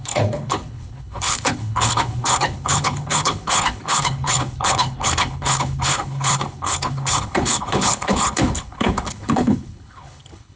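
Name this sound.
ratchet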